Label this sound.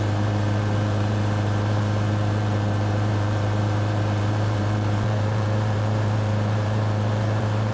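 lawn mower engine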